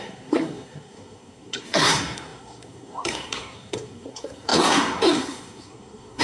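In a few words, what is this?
cough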